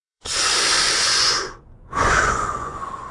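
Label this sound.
sigh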